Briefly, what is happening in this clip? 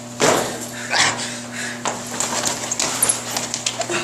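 A person's whimpering yelps, with scuffling and knocks on a hard floor.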